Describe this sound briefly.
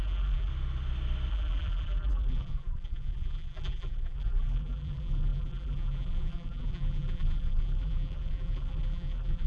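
Case 580 backhoe's diesel engine running under load while plowing snow, heard from inside the cab.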